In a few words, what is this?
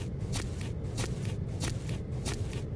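footsteps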